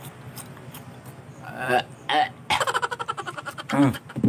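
A man chewing crunchy June beetles with faint crackles, then a few short throaty grunts and a rapid, rattling burp lasting about a second, three seconds in.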